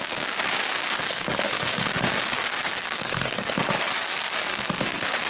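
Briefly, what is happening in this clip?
Blazin BF004 Comet Cannon Roman candle firing shot after shot, each launch a thump, with a dense crackle from the crackling comet tails.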